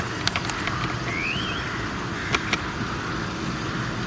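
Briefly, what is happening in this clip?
A vehicle engine running with a steady low hum, with scattered sharp clicks and two short bird calls.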